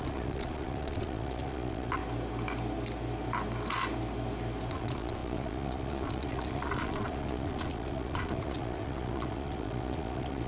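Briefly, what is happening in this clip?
Sharp metallic clicks and clinks at irregular intervals, about eight of them, from a metal tool working at a Trelock euro cylinder lock while it is being taken apart, over a steady low hum.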